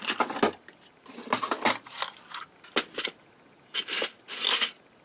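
Clear plastic packet of small metal filigree embellishments crinkling and rustling as it is handled, in a quick run of short bursts, which stop about four and a half seconds in.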